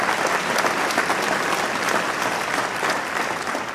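A large audience applauding, dense steady clapping that starts to thin out near the end.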